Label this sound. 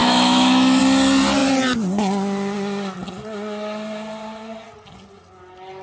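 rally car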